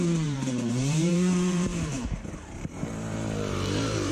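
KTM dirt bike engine revved twice, each time climbing in pitch, holding, then dropping back, then running lower and less steadily near the end.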